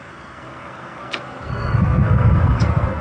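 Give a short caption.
Domestic cat purring close to the microphone while being held and cuddled.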